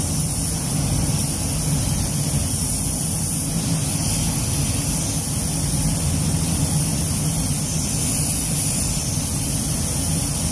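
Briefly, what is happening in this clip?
Steady hiss of a compressed-air paint spray gun laying down clear coat, over a steady low hum.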